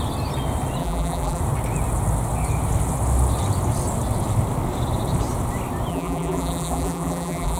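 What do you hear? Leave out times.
Birds calling on and off outdoors: short high chirps and quick falling notes scattered through, over a steady low rumble of background noise.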